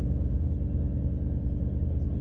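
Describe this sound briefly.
BMW E39 M5's 4.9-litre V8 idling steadily through a custom exhaust, heard from behind the quad tailpipes in an underground concrete car park.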